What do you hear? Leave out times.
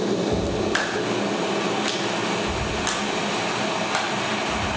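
Irregular sharp knocks and clicks over a steady droning noise.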